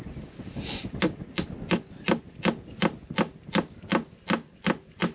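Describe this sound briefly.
Hammer driving a nail into the wooden hull planking of a boat.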